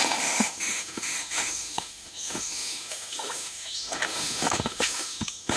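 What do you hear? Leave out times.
Handling noises of a clear plastic water jug as a live eel is pushed in through its neck: scattered knocks, scrapes and rustles.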